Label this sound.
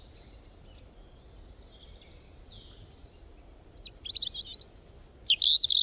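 bird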